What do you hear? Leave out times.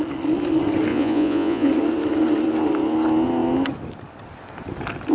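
Dual motors of a 60-volt G1 electric scooter whining under throttle.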